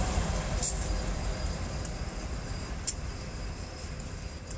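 Paducah & Louisville Railway diesel locomotives of a coal train rolling past, a deep engine and wheel rumble that slowly fades as they move away. Two sharp clicks sound, about a second in and about three seconds in.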